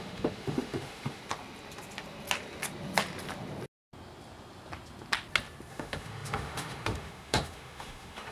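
Footsteps of two people walking across a porch: irregular sharp knocks and thuds, broken by a brief total silence about three and a half seconds in.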